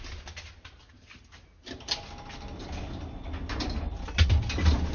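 Lift doors and their mechanism: a few sharp clicks, then from about two seconds in a steady low rumble with knocking and scuffing, loudest near the end.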